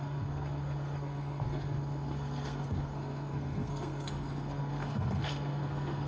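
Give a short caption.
Rear-loader garbage truck's diesel engine idling steadily, with sharp bangs and clanks as trash cans are knocked against the hopper and emptied.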